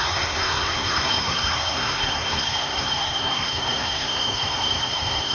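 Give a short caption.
Milwaukee M18 2804 cordless hammer drill on low speed, turning an 8-inch ice auger through a gear-reduction plate: a steady high motor and gear whine over the grinding of the auger cutting ice.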